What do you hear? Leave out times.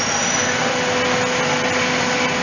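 Fanuc Robodrill Alpha D21MiB5's 24,000 rpm spindle running free, speeding up from 15,000 toward 20,000 rpm.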